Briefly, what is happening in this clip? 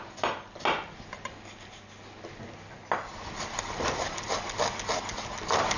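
Kitchen knife slicing an onion on a cutting board.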